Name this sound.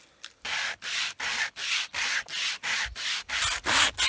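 wire saw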